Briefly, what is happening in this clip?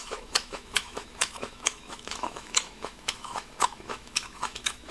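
A person chewing a mouthful of braised pork close to the microphone.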